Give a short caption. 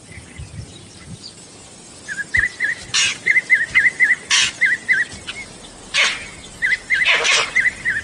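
Vervet monkey alarm calls.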